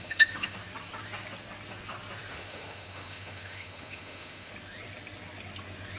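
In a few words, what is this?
ambient noise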